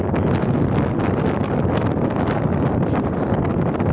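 Strong wind buffeting the microphone: a loud, steady low rumble with no letup.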